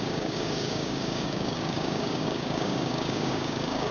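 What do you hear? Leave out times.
Two walk-behind petrol lawn mower engines running together on a homemade double mower while cutting grass.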